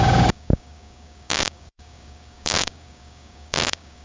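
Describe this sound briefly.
Videotape playback noise.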